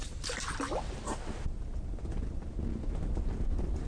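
A bluegill let go by hand into an ice-fishing hole, with splashing and dripping water in the first second and a half, then only a steady low rumble.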